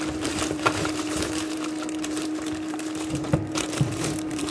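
Clear plastic wrapping crinkling and rustling as it is pulled off a projector by hand, with a few sharper crackles about a second in and near the end. A steady hum runs underneath.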